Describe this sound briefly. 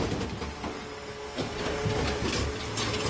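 Peterbilt 520 garbage truck running alongside, with its McNeilus ZR automated side-loader arm working a curbside cart.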